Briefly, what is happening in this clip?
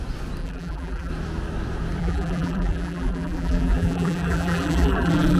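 City street traffic: a steady rumble of cars.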